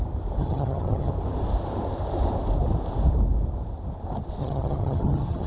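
Wind buffeting the microphone in gusts, over the rush and slosh of choppy water along the hull of a small wooden Mirror sailing dinghy under way.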